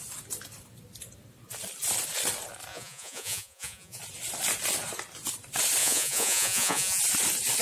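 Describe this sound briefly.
Plastic courier mailer and bubble wrap crinkling and rustling in irregular bursts as they are handled, with scissors snipping through the plastic mailer.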